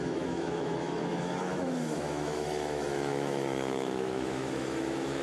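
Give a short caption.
500 cc single-cylinder speedway motorcycle engines racing around the oval, their note rising and falling over and over as the riders open the throttle on the straights and ease off through the turns.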